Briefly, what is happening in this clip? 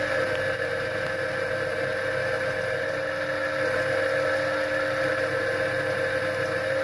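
Metal lathe running, its chuck spinning a metal workpiece, with a steady motor and gear whine.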